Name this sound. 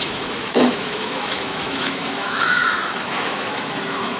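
dough ball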